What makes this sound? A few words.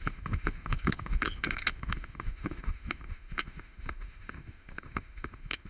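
camera harness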